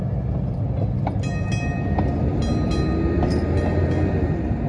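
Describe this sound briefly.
Streetcar trolley running along its rails.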